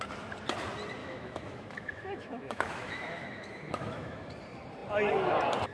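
Badminton rally heard in an arena: several sharp racket strikes on the shuttlecock about a second apart, with short squeaks of shoes on the court mat. It ends with a loud burst of shouting and cheering near the end as the point is won.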